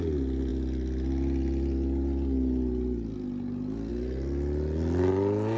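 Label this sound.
motorcycle engine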